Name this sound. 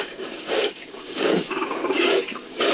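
cheetah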